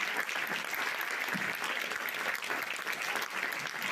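Audience applauding: many hands clapping together in a steady, sustained round.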